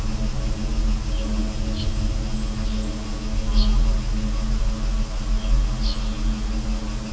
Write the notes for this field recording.
summer afternoon, very hot and dry